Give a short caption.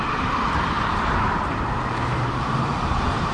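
Gasoline pump nozzle dispensing fuel into a car's tank, the flow eased down to a slow top-off near a set amount, under steady wind noise on the microphone and passing traffic.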